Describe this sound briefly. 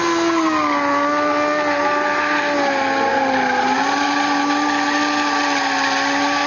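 Stunt motorcycle engine held at steady revs, dipping and rising a little as the rider balances the bike through wheelies and tricks.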